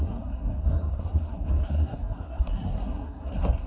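Wind buffeting the microphone: a low rumble that rises and falls unevenly, with a few light knocks near the end.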